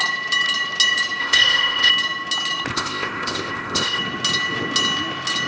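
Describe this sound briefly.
Level-crossing warning bell ringing in rapid, even repeated dings. Meanwhile a 1960s-built diesel railcar approaches.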